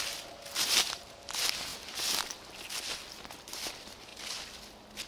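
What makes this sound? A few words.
footsteps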